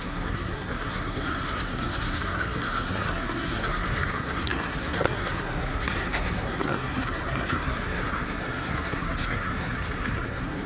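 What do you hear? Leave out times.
Small boat's outboard motor running steadily as the boat moves along.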